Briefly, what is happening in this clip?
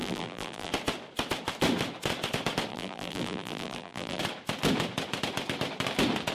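Batteria alla bolognese firecracker chain going off.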